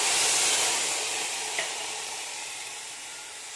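Water poured from a glass into a metal pot of raw mutton pieces, splashing loudly at first and tapering off over a few seconds. Near the end, a single sharp clink of a utensil against the pot.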